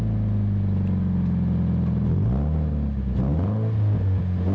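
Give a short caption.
2013 Scion FR-S's 2.0-litre flat-four engine heard at the exhaust, idling steadily.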